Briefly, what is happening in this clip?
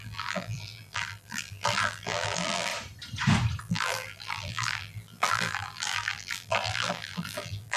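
Spoon stirring lima beans and broth in a pressure cooker pot: liquid sloshing, with many short clinks and scrapes against the pot.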